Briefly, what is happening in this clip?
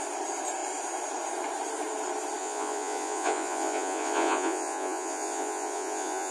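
Hyundai crawler excavator's diesel engine and hydraulics running steadily under load as the machine swings and digs.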